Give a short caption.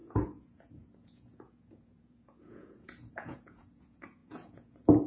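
Scattered small taps, smacks and breathy mouth noises from a person signing without speaking.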